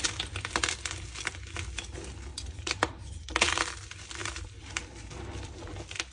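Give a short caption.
Dyed gym chalk blocks crushed and crumbled by hand: an irregular run of dry crunches and sharp cracks as the blocks break and the pieces fall onto a heap of broken chalk.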